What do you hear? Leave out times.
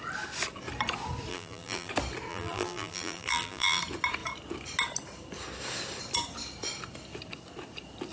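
Close-miked chewing of braised pig intestine, broken by several sharp clinks of chopsticks against a ceramic plate, each ringing briefly.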